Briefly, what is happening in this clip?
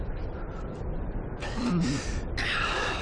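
A person gasping for breath: a few scattered gasps.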